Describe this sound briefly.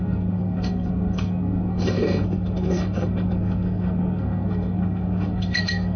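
A metal spoon clinking and scraping against ceramic bowls and dishes while eating, in scattered sharp clicks.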